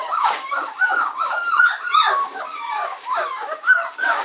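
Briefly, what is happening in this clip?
A litter of young German shorthaired pointer puppies squealing and whining together at feeding time. Many short, high cries rise and fall and overlap without a break.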